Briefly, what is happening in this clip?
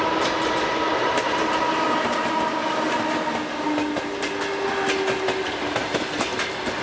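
EP2K electric locomotive and passenger train passing at speed.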